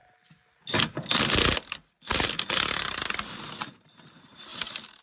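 Ratchet wrench clicking in rapid bursts, loosening the nuts that hold the catalytic converter to the exhaust manifold studs. The loudest stretch runs from about two to four seconds in, then it goes on more quietly.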